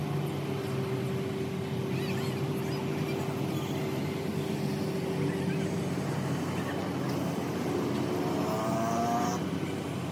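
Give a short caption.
An engine running steadily.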